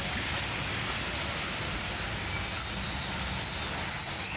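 Steady rush of churning white water around a river-rapids raft, a continuous noisy hiss with no clear rhythm.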